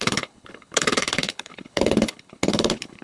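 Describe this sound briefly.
Flathead screwdriver tip tapping and chattering against a security screw head on a metal chassis, turning the screw loose. It comes as about half a dozen bursts of rapid clicking with short pauses between them.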